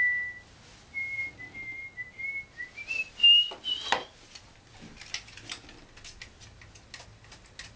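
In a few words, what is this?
whistling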